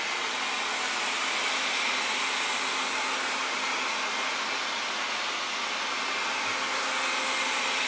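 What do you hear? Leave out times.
Wyze robot vacuum starting a cleaning run.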